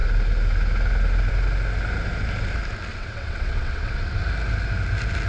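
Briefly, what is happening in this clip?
Go-kart engine running under racing load, heard from an onboard camera, with heavy wind buffeting on the microphone.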